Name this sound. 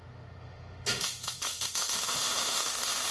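MIG welder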